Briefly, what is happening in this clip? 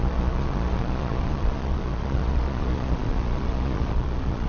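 Car engine heard from inside an open-topped car at full throttle on a race track, its pitch slowly climbing, with heavy low wind rush.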